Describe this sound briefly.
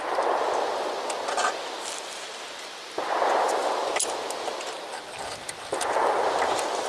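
Hand tools working a rusted brake line fitting loose.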